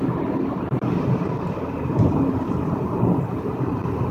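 Low, steady rumble of road and engine noise inside a moving car, with a sudden louder bang at the very end.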